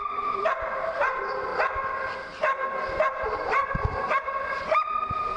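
A dog barking repeatedly in high-pitched, drawn-out yips, about nine in a row at an even pace, each starting sharply and holding its pitch briefly.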